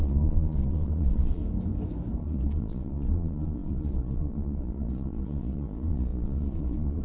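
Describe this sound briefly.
Car driving at road speed, heard from inside the cabin.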